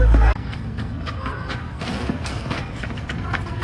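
Children's high voices calling out while playing outdoors, with a few sharp knocks among them. A loud low rumble, like wind on the microphone, cuts off suddenly about half a second in.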